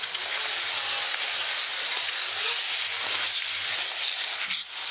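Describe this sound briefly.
Short-track speed skate blades hissing and scraping on ice as a group of young skaters pushes past close by.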